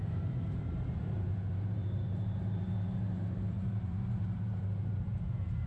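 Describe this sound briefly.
Diesel engine of a 1943 GE 80-ton diesel-electric switcher locomotive running steadily under way, a loud low drone heard from inside the cab, with a faint steady high whine above it.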